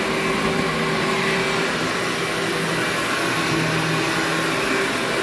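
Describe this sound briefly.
Workhorse upright vacuum cleaner running steadily while it is pushed back and forth over carpet, a continuous motor drone whose hum swells and eases slightly with the strokes.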